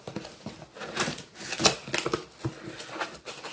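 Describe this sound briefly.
A knife slitting packing tape on a cardboard shipping box, making irregular scraping and tearing strokes, and the cardboard flaps being pulled open.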